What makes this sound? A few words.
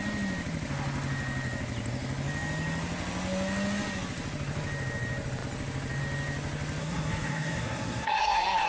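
tractor engine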